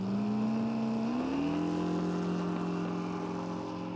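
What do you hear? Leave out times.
O.S. FR7-420 seven-cylinder four-stroke radial engine on a radio-controlled scale model plane, opened up to takeoff power. Its note rises in pitch in two steps.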